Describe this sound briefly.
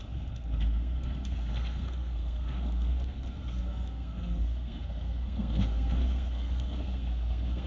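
Caterpillar 140M motor grader's diesel engine running steadily under load as the machine approaches, with the blade scraping the rocky road surface and stones crunching and knocking.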